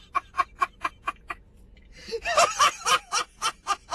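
A man laughing loudly in rapid staccato bursts, about six a second, with a denser, louder run of laughter about halfway through.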